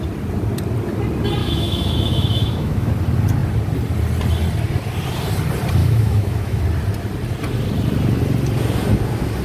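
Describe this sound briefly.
Street traffic: motor vehicle and motorbike engines running and passing.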